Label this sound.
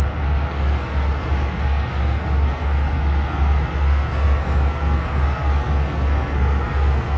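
tug engine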